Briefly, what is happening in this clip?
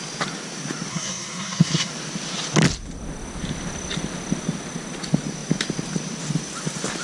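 Footsteps of hikers on a dirt trail, soft scuffs and ticks.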